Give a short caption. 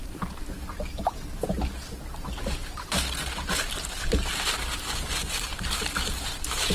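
A knife blade chopping into a soft, rotten wood stump.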